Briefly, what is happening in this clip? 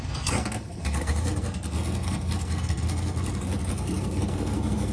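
A car engine idling with a steady, deep rumble.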